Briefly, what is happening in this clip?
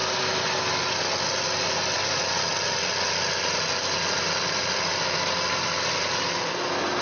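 New Holland T7030 tractor engine running steadily under load together with the noise of working potato-lifting machinery: the front-mounted haulm topper and the trailed potato harvester. The mix changes abruptly several times.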